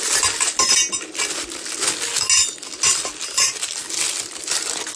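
Lightweight hollow metal broom-handle pipe sections clinking against each other as they are slid out of a plastic bag and set down: a handful of separate light clinks with brief ringing, the loudest near the end.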